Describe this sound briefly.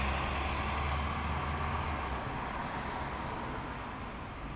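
Scania L94UB bus's rear-mounted 9-litre five-cylinder diesel engine pulling away, its engine note fading as the bus drives off.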